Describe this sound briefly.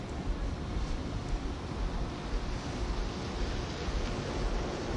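Wind buffeting the camera microphone: a loud, uneven low rumble with no steady tone.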